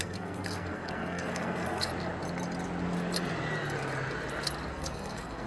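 Steady background noise with a low hum and a few faint clicks, without speech.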